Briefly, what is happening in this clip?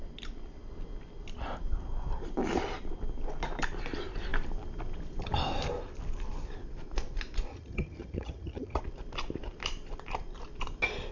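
A person chewing and crunching kimchi and boiled pork close to the microphone: dense, rapid wet mouth clicks and crunches, with a few louder, longer noisy sounds in between.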